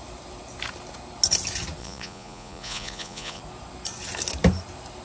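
Plastic spoon scooping potting soil in a metal bowl: soft scraping and rustling with a few light clicks, and one sharp knock about four and a half seconds in.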